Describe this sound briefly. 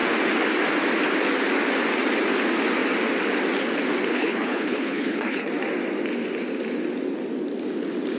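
Audience applauding steadily.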